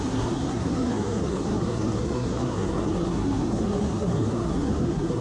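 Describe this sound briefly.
Surf breaking and washing up a sandy beach, with wind rumbling on the microphone; a steady, loud noise without pauses.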